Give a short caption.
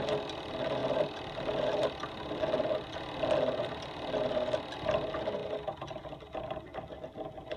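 Antique bipolar school dynamo turned by hand through a large wheel and perforated leather belt, whirring with a steady rhythmic pulse and a few light ticks. It is generating current to light a small bulb.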